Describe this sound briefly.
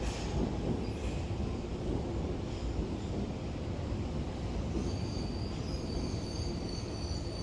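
Tokyo Metro Marunouchi Line 02 series subway train pulling out of an underground station, with a steady rumble.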